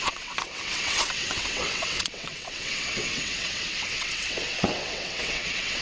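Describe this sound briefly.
Steady high hiss of night insects, with scattered clicks, knocks and rustles from the handheld camera being moved about.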